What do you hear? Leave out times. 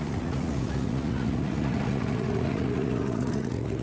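Racing cars passing one after another at low speed, their engines running at low revs.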